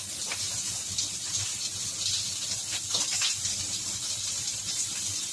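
Pork cheek sizzling steadily in a hot nonstick wok over a gas burner, with a few faint spatters. It is frying in its own fat, with no oil added.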